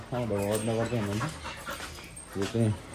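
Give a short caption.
A dog panting.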